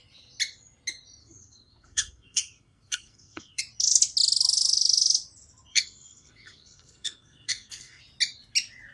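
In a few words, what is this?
nuthatch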